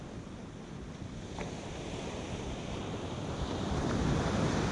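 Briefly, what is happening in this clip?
Ocean surf on a sandy beach.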